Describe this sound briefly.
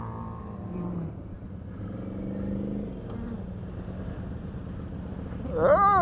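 ATV engine revving.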